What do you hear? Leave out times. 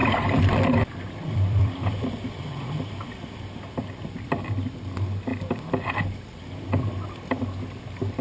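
Sea kayak in choppy water.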